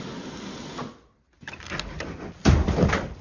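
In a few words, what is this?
door impact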